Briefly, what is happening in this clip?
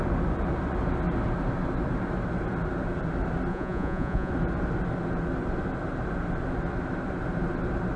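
Steady engine and road noise of a car being driven, heard from inside the cabin.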